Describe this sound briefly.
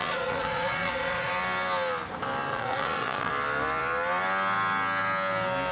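Attex amphibious ATV's JLO 440 two-stroke twin engine running at high revs under load as the machine pushes through deep mud.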